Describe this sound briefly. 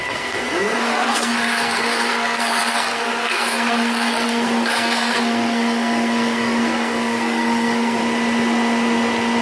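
Festool KA 65 Conturo edge bander running steadily as a shaped board is fed past its pressure roller to apply the edging.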